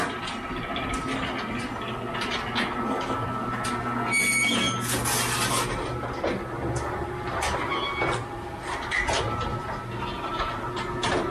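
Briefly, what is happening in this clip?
Automatic sliding gate motor running steadily with a low hum and a thin whine, driving the gate along its track with frequent clicks, knocks and rattles.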